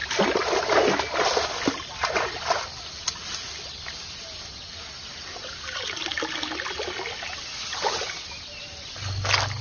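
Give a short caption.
Water splashing and trickling in irregular sloshes.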